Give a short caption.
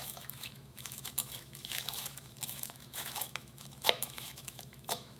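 Clear cola-coloured slime being pressed and poked by fingers in a glass bowl, giving scattered sticky pops and clicks.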